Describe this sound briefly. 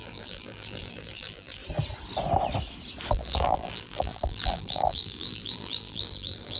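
Birds chirping in the background.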